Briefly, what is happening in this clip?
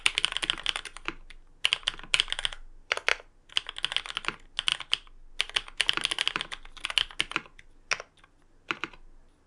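Typing on a Geonworks Frog TKL custom mechanical keyboard with an aluminium plate, tape-modded PCB and lubed Cherry MX Black linear switches (Kailh Pro Burgundy stems, 66 g springs): rapid runs of keystrokes in bursts, with short pauses a few times.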